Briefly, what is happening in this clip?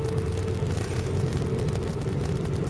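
Cabin noise of a jet airliner rolling out on the runway after touchdown.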